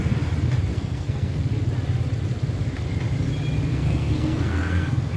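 Fish frying in large woks of hot oil at a street stall, a steady sizzle over a constant low rumble.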